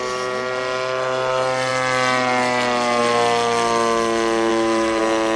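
Engine of a radio-controlled scale model aeroplane flying past overhead, running steadily. It gets louder toward the middle and its pitch slides slowly down as it passes.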